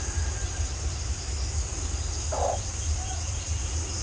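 Steady high insect drone over a low rumble, with one short faint call or cluck about two and a half seconds in.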